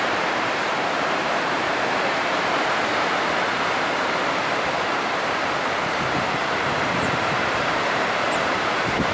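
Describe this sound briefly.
Steady rush of a cascading mountain waterfall, an even hiss of falling water with no change.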